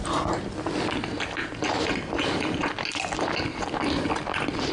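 Close-miked chewing and mouth sounds of a man eating a mouthful of burger patty and rice, with many small irregular clicks and smacks.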